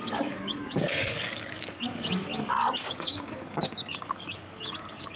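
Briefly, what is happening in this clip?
Aseel hen clucking softly while her young chicks peep almost constantly, with several louder short sounds now and then.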